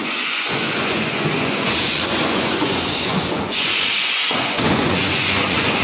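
EPS 3D-panel wire-mesh welding machine at work: a loud, steady, hissing noise with no clear rhythm.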